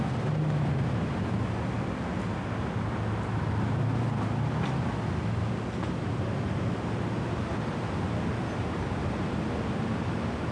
Prinzenallee, Soldiner Kiez, Wedding, Berlin - Prinzenallee - Loose paving slab in the bicycle lane
Lose Bodenplatte auf dem Fahrradweg.
Für über zwei Jahre bildete das Geräusch der wackelnden Bodenplatte so etwas wie eine unscheinbare "Soundmark" (R. Murray Schafer) dieser Kreuzung. Im September 2013 wurde sie schließlich repariert, nun ist sie verstummt.
Prinzenallee, Berlin - Loose paving slab in the bicycle lane. Having been a somewhat unpretentious 'soundmark' (R. Murray Schafer) of this street corner for at least more than two years, the pavement slab has been repaired in September 2013 - now silent.
[I used a Hi-MD-recorder Sony MZ-NH900 with external microphone Beyerdynamic MCE 82]